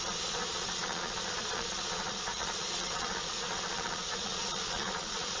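Milling machine cutting a slot with a half-inch four-flute cobalt roughing end mill, 30 thou deep at about 2 inches a minute, a steady rattling cut over the hiss of spray coolant. The noise cuts off suddenly near the end.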